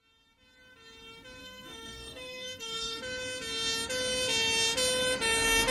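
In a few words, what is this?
siren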